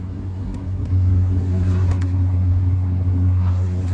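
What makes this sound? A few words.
rake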